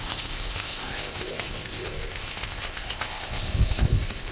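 Outdoor ambience: faint distant voices, scattered short clicks and a steady high band of chirping, with a low rumble swelling about three and a half seconds in.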